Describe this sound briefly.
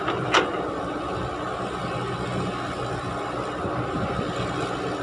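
Caterpillar tracked excavator's diesel engine running steadily under hydraulic load as it digs and loads soil into a dump truck.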